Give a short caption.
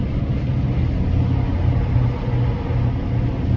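Steady low rumble of a vehicle driving on a wet, slushy, snow-covered highway, road and tyre noise heard from inside the vehicle.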